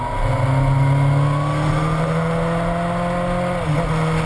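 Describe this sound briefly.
Motorcycle engine running under way, heard close up from the bike itself.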